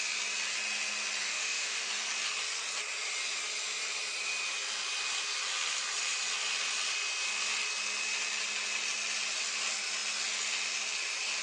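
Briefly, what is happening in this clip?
Electric rotary polisher with a small pad, running steadily while buffing a lacquer finish.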